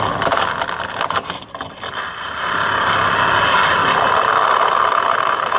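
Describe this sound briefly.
Tornado lateral reinstatement cutter spinning on its flexible shaft inside a lined pipe, grinding through the liner to reopen a lateral.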